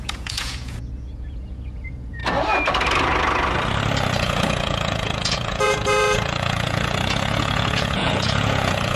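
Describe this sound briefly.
A few sharp plastic clicks as the corn header is snapped onto a toy combine harvester.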